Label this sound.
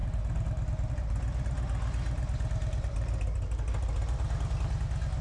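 motorcycle engine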